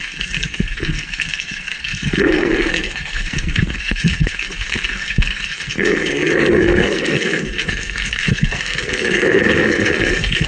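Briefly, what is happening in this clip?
Underwater sound heard through an action camera's waterproof housing: many scattered sharp clicks and crackles over a steady hiss.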